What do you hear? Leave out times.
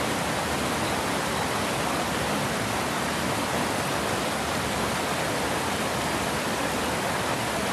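Water pouring over a low concrete weir into churning white water below, a steady, unbroken rush.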